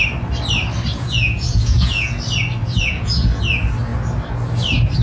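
A steady series of short, high chirps, each falling in pitch, about three a second. A sharp click comes near the end.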